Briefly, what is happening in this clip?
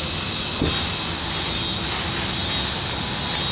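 Steady high-pitched chorus of crickets.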